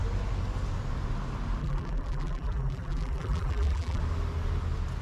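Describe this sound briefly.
Steady road traffic noise: a continuous low rumble of vehicles on a wet town street.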